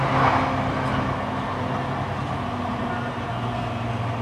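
E235 series electric train heard from inside a motor car: the SiC-VVVF inverter and traction motors hum with steady low tones that shift in pitch, over the wheels' running noise on the rails, as the train slows into a station. A level-crossing bell passes in the first moment.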